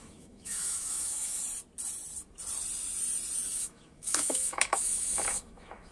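Aerosol can of silicone spray hissing in several short bursts. A few light metallic clinks come in around four and a half seconds in.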